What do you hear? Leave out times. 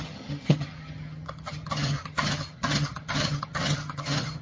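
Brush cutter engine and drive shaft being handled on a concrete floor.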